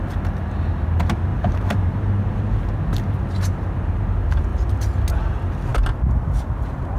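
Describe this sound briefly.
Scattered clicks and knocks of hand work and of an aluminium stepladder being moved.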